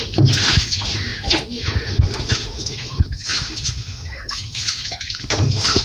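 Water sloshing and pouring from a steel bowl over raw fish heads in a stainless steel basin, rinsing them clean. Several sharp knocks of the steel bowls are scattered through it.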